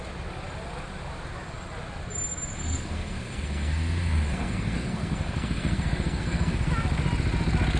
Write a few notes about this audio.
Very many people in the park, Distance came the sound of fireworks, Traffic Sound, Please turn up the volume a little. Binaural recordings, Sony PCM D100+ Soundman OKM II